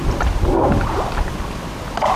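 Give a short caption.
Water splashing and lapping around a kayak as it is paddled, in a handful of separate bursts, with a few small clicks and knocks between them.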